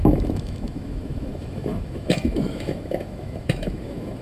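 A few scattered light clicks and knocks as a spoked dirt-bike wheel with a knobby tire is lifted and turned by hand.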